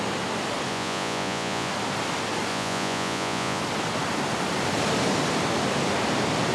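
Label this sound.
ocean waves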